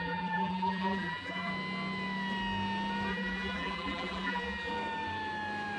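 Emergency vehicle siren wailing, its pitch slowly rising and falling about every two seconds, over a low steady hum.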